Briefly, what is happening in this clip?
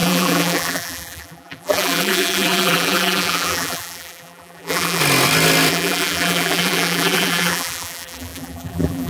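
Black+Decker corded jigsaw cutting plywood.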